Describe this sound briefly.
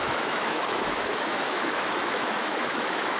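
Small mountain-stream waterfall splashing into its pool.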